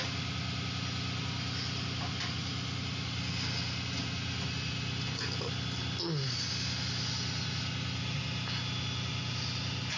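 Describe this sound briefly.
Flatbed tow truck's engine idling steadily.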